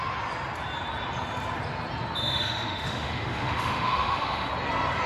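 Echoing din of a large sports hall with volleyball matches under way: crowd voices mixed with balls being hit and bouncing on the courts, and a few short high tones about halfway through.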